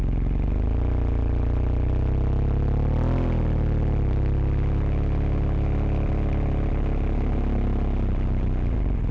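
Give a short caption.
Vehicle engine running loudly under way, its pitch rising and falling as it speeds up and slows down, with a steady low rumble of road noise.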